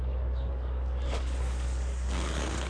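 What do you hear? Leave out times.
Outdoor ambience: a steady low rumble.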